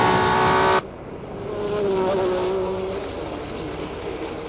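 A Formula One racing car engine at high revs, loud and steady, cut off abruptly about a second in. Then another racing car passes more faintly, its engine note dropping slightly in pitch.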